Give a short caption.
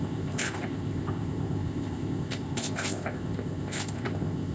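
Hand ratchet tightening bolts on top of a Polaris 440 two-stroke snowmobile engine.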